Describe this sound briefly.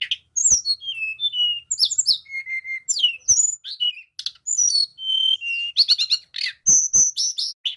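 Male hill blue flycatcher (tledekan gunung) singing. It opens with a run of sharp, clicking notes.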